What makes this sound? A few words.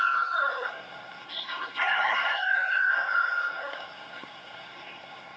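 rooster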